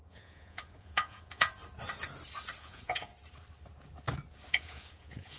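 Scattered clicks and light rattling of a plastic electrical connector being worked loose by hand, as the rear brake pad wear sensor plug is pried up at its tab and twisted apart. The two sharpest clicks come about one and a half seconds in and about four seconds in, over a steady low hum.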